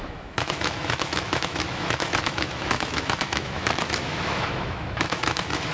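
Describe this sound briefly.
Daytime aerial fireworks display: a dense, almost unbroken barrage of shell bursts and crackling bangs.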